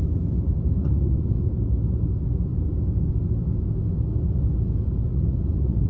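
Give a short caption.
Steady low rumble of a moving vehicle, even in level throughout.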